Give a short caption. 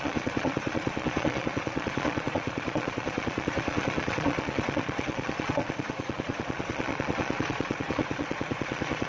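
Engine of a circular saw bench running steadily with a fast, even beat, driving the blade as a beam of albasia wood is pushed through the cut.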